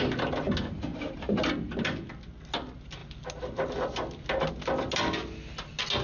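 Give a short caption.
Wiring harnesses being pulled up out through the top of a Weil-McLain Ultra boiler cabinet: wires and plugs scraping and rustling against the cabinet, with scattered clicks and knocks, over a steady low hum.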